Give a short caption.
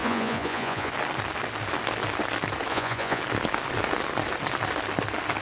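Steady hiss like rain falling.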